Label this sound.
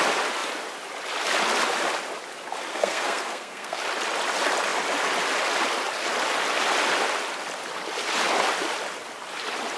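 rushing noise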